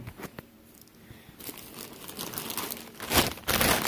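A bag being handled, rustling and crinkling, quiet at first and much louder from about three seconds in.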